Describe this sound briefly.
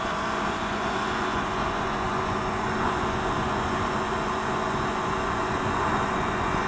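Triumph Tiger 800 XRt's three-cylinder engine running steadily while riding at road speed, with wind noise on the microphone.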